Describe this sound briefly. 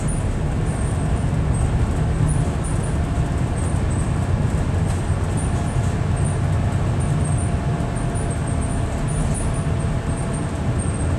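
Scania Enviro 400 MMC double-decker bus on the move, heard from inside on the upper deck: a steady low engine and road drone. Faint high chirping rattles come and go over it.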